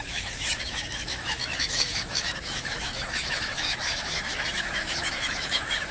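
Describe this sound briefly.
A large flock of gulls calling, many high squealing calls overlapping one another.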